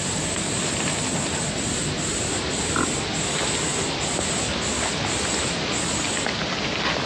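High-pitched cicada buzz, steady at first, then breaking into pulses about two a second, and stopping about six and a half seconds in, over a steady outdoor hiss with a few faint clicks.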